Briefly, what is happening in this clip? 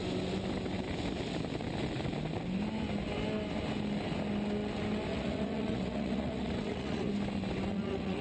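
Toyota Corolla 1.6 rally car's engine running hard through a stage, its pitch rising and falling with gear changes and corners, over a dense rushing noise, heard from a camera mounted outside on the bonnet.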